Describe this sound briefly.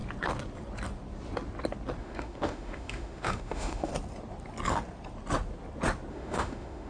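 A person biting and chewing food close to the microphone, with many short, sharp crunches.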